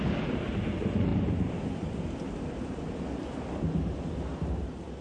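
Recorded thunderstorm: steady rain with low rolling thunder, fading out near the end.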